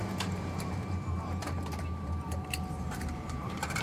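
Steady low cabin hum of a Boeing 777-300ER airliner at a standstill on the apron, with a few faint steady tones above it and scattered light clicks and knocks through the cabin.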